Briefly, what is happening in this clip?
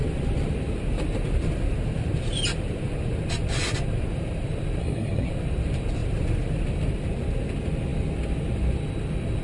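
Steady low rumble and hiss inside an Airbus A320 cockpit as the airliner taxis.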